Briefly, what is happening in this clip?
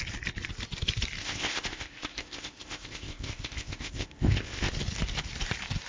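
Disposable gloves rubbing together and brushing over a foam-covered microphone in fast, continuous strokes: a dense run of rubbing and scratching with dull bumps from contact with the mic.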